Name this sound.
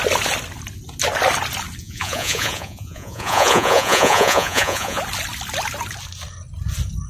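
water splashing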